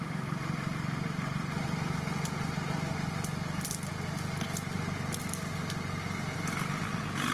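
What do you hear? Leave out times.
Heavy off-road truck engines running under load as a GAZ-63 pulls by cable on a stuck Unimog.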